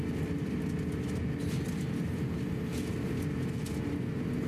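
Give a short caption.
Steady cabin noise of an Airbus A350-900 taxiing, with its Rolls-Royce Trent XWB engines at taxi thrust: a low, even rumble carrying several held tones, with faint occasional clicks and rattles.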